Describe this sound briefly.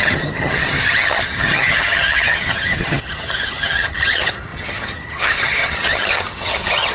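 Small electric motor and gears of a 1/24-scale GP Toys S609 4x4 RC car whining in short bursts, rising and falling in pitch as it is driven over dirt and gravel.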